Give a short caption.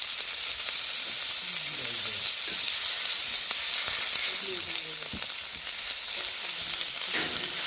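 Pork belly strips sizzling on a hot flat steel griddle: a steady frying hiss.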